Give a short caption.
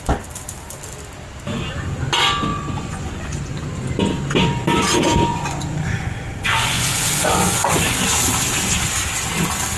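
Metal spatula clinking now and then on a stainless steel wok.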